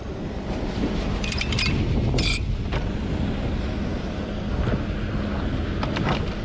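Wind buffeting the microphone on a small boat on the water, with a steady low hum underneath. A few light clicks and a short hiss come about one and a half seconds in.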